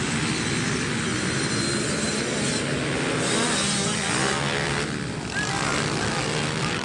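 A pack of small pit bike engines running together at a race start, with revs rising and falling near the middle.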